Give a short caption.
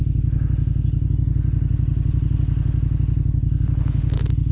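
Motorcycle engine idling steadily with a fast, even pulse while the bike stands still.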